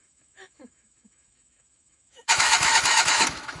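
An old Owatonna 310 skid-steer loader's engine starts up suddenly about two and a half seconds in and runs loudly. Before that there are only a few faint ticks.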